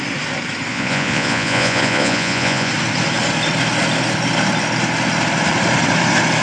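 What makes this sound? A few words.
truck engine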